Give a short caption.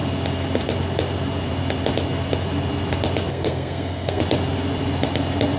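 Long fingernails tapping on a clear, hard flat pane.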